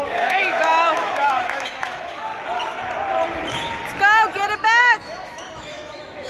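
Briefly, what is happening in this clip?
Basketball game in a gym: a ball bouncing, sneakers squeaking on the hardwood floor and crowd voices, all echoing in the hall.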